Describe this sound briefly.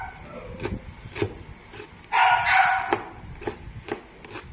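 Kitchen knife chopping fresh ginger on a cutting board, a run of sharp taps on the board.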